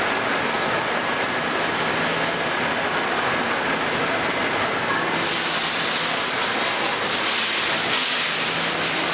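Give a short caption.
R68 subway train standing with a steady hum.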